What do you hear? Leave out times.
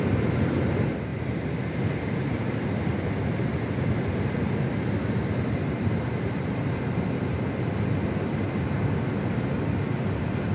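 Flash-flooded Teesta river rushing: a steady, loud, deep rush of muddy floodwater and debris.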